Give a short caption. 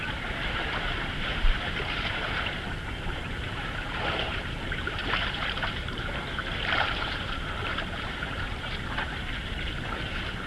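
People wading and splashing through a shallow, rocky creek.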